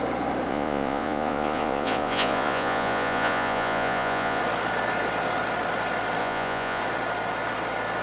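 Mahindra eMax 22 compact tractor's three-cylinder diesel engine running steadily under load as it pulls rear cultivators through garden soil, fading slightly as it moves away. A few sharp clicks about one and a half seconds in.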